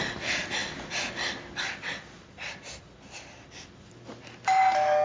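Two-tone ding-dong doorbell chime sounding about four and a half seconds in, a higher note followed by a lower one, both held ringing. Before it, a run of faint pulses fades away.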